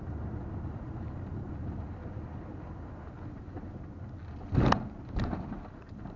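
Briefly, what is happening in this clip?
2020 Toyota RAV4 XLE driving on a dirt desert trail, heard from inside the cabin: a steady low rumble of engine and tyres.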